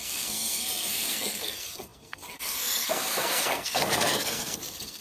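ARRMA Kraton BLX 6S brushless RC monster truck driving over grass and dirt: a rattling drivetrain and motor whine that rise and fall with the throttle. There are two brief let-offs, about two seconds in and again near the end. The sound is loudest about four seconds in, as the truck passes close.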